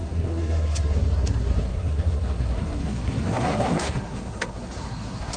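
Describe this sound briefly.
Helio Courier's geared Lycoming GO-480 engine running with the propeller turning as the plane taxis, heard from a camera on the engine cowling close to the propeller.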